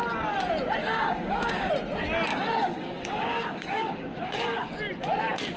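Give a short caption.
Men shouting short, rising-and-falling calls over and over to urge on a pair of Ongole bulls dragging a stone block, over crowd voices.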